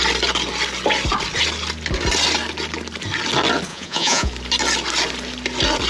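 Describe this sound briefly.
A long metal spoon stirring thick tomato and pepper sauce in an aluminium pot, with irregular scrapes against the pot's sides and bottom.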